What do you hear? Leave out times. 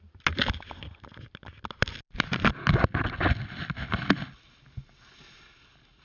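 Snowboard sliding and scraping through powder snow, with wind and handling noise rushing over an action camera's microphone.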